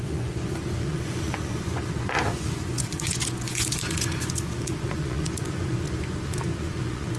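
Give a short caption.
A steady low hum runs throughout, with scattered light clicks and taps of small hard plastic action-figure parts being handled and pressed together.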